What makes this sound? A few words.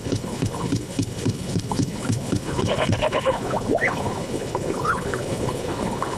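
knocking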